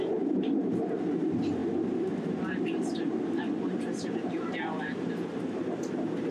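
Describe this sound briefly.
Steady running rumble and hum of an airport metro express train heard from inside the passenger carriage.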